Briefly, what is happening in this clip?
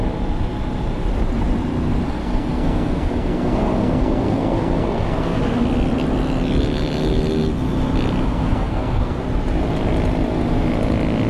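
Motorcycle cruising at about 70 km/h in fourth gear: a steady engine drone under heavy wind rush on the camera's microphone, with the engines of nearby motorcycles rising and falling as they ride alongside.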